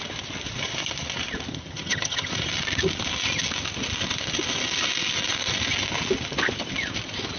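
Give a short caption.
Open wood fire crackling under skewered meat, with frequent small snaps and a few sharper pops.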